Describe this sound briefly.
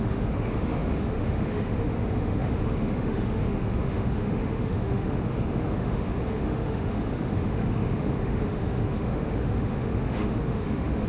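Steady cabin roar inside an Airbus A380 climbing out after takeoff: engine and airflow noise, with a few faint clicks and rattles from the cabin.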